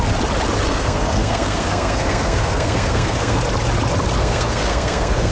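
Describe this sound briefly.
Steady rushing water noise from the kayak course, with a faint low hum underneath.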